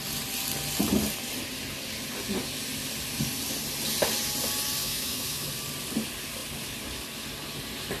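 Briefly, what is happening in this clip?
Kato N-scale E233 series model train running on its track: a steady hiss with a faint motor whine and scattered light clicks from the wheels on the rails as the train passes.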